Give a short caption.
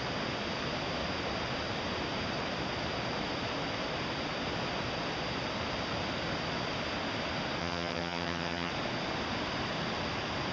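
Fast-flowing mountain stream rushing over boulders in small rapids: a steady, unbroken rush of water.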